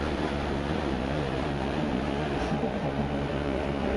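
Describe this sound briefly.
Tokyu 8500 series train's Hitachi traction motors whining under a steady rumble of wheels on rail in a subway tunnel.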